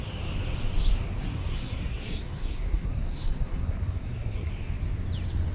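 Outdoor nature ambience: birds chirping in many short, high, downward-sweeping calls, some in quick runs, over a steady low rumble.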